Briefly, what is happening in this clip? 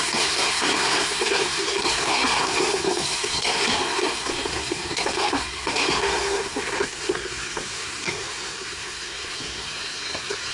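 Meat sizzling in an aluminium pot on a gas stove while a metal spoon stirs it, scraping and clinking against the pot.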